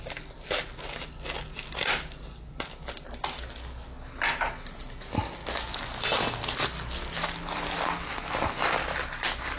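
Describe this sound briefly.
Plastic parcel wrapping crinkling and rustling as it is cut open with a utility knife and scissors and torn apart, with scattered sharp clicks and snips.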